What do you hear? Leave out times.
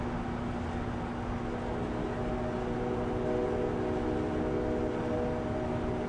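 Steady outdoor night ambience: a constant low hum over background noise.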